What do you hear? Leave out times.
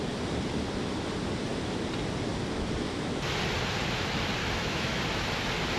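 River water rushing over rock rapids, a steady rushing hiss mixed with wind buffeting the microphone.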